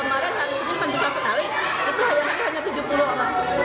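Many children talking over one another at once, a dense steady babble of young voices with no single speaker standing out.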